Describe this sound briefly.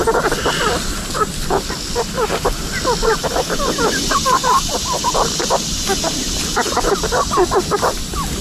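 A flock of chickens clucking and muttering in quick, overlapping short calls while they scratch and feed.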